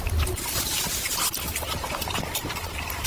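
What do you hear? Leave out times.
Close-miked eating sounds: a woman chewing and smacking her lips on spicy chicken curry and puri eaten by hand, a dense, irregular run of wet clicks and smacks.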